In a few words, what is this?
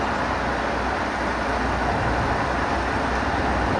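tractor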